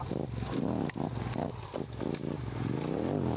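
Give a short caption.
Yamaha Ténéré 700's parallel-twin engine revving up and down over and over as the bike is ridden off-road on a rocky trail, with sharp clatter of stones under the tyres.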